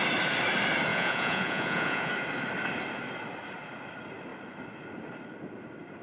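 Regional passenger train running past over the rails, wheel noise with a high steady whine in it, loud at first and then fading steadily from about one and a half seconds in as the last coach moves away.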